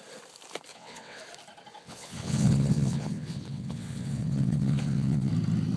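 A pickup truck's engine starts about two seconds in, revs briefly, then settles into a steady idle.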